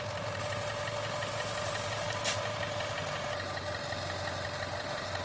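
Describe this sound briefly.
Diesel farm engine running steadily, an even unbroken drone.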